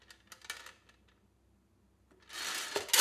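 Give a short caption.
Hard plastic containers handled, tipped and knocked over a bowl of slime, giving five separate bursts of rattling and scraping.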